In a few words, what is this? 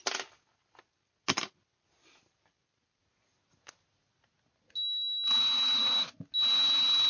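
electric drill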